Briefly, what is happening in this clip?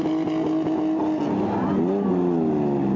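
Engines of several demolition-derby mini trucks and small SUVs revving loudly at once, their pitches rising and falling over and over as the trucks accelerate, back up and turn in the mud.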